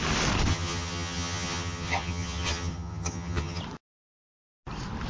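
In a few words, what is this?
water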